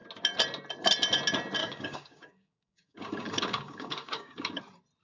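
Steel rotary tiller tines of a power weeder clinking and rattling as they are handled with the engine off, in two bursts of about two seconds each, with some metallic ringing in the first.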